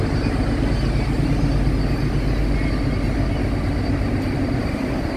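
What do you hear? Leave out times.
Steady drone of a ship's machinery, engines and ventilation humming low and continuously, heard from on deck.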